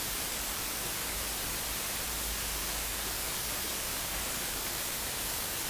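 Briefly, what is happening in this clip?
Steady hiss with a low hum underneath: the recording's microphone background noise, with nothing else standing out.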